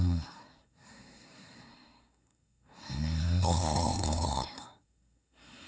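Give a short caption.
A person snoring.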